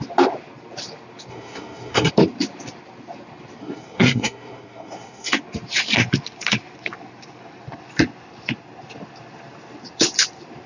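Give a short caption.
Kittens eating from food bowls on a hard floor.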